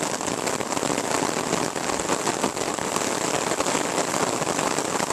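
Steady rain falling, a dense patter of many small drops at an even level.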